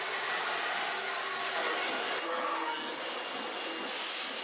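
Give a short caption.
Metalworking shop machinery in a series of abrupt changes.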